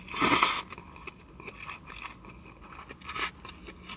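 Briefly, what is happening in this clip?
Close-up chewing of stir-fried rice noodles with bean sprouts and beef: wet mouth clicks and crunching.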